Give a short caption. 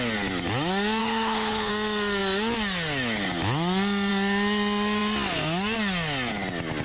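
Husqvarna 550 XP two-stroke chainsaw bucking a fallen birch into lengths.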